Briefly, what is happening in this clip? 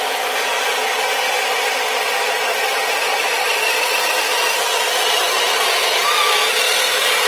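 Radio-controlled model dump truck driving loaded, its electric drive motor and gearbox giving a steady grinding whine whose pitch rises and falls as it speeds up and slows.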